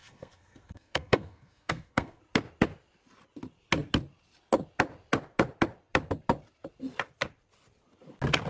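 A wooden block knocking against a freshly glued wooden frame to drive its joints home: a run of sharp wooden knocks, about one to three a second, with a longer, louder clatter of wood on the table near the end.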